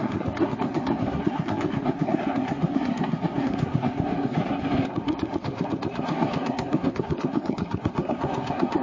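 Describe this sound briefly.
Small single-cylinder diesel engine running steadily with a rapid, even beat, driving the winch of a tubewell boring rig.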